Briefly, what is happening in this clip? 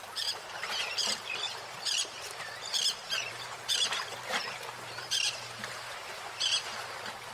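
Harbour water lapping and slapping around moored fishing boats.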